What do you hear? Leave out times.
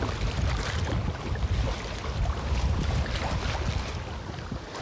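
Wind buffeting the microphone with a gusty low rumble, over the rush and splash of water along the hull of a sailboat moving through choppy water.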